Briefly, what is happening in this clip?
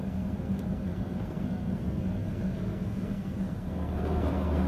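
Steel tongs and workpieces clinking on a steel anvil.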